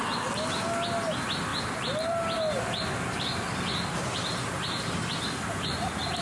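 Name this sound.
bird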